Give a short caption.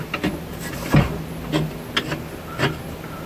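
Socket ratchet clicking faintly in short runs as it turns out a long-threaded mounting bolt of a rooftop air conditioner, with light rubbing of metal parts.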